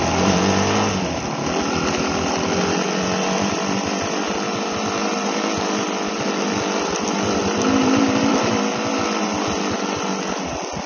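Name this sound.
dirt bike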